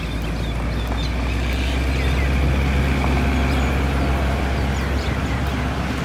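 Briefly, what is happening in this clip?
Motor vehicle engine running steadily.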